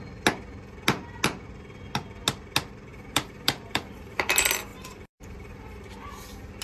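Hammer striking the handle of a screwdriver whose tip is held on a small steel cup, punching a hole through the metal: about ten sharp knocks over four seconds. A brief metallic clatter follows about four seconds in.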